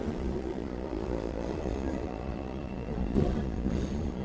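Hong Kong double-decker tram running along its tracks: a steady low rumble of steel wheels on rail, with a clack about three seconds in and another near the end.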